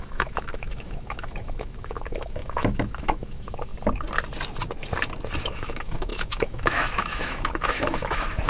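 Sipping strawberry milk tea and tapioca boba pearls up a wide straw, then chewing the chewy pearls with many small wet mouth clicks.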